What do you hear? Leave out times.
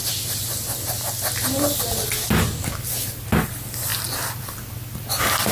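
Rottweiler puppy mouthing and chewing quietly.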